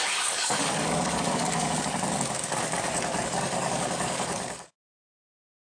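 A motorcycle engine being started: a brief whirr of the starter, then the engine catches within a second and runs. The sound cuts off abruptly about four and a half seconds in.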